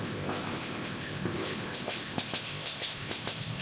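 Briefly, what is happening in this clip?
Passenger train running fast, heard from inside a carriage at an open window: the steady rumble and running noise of the wheels on the track.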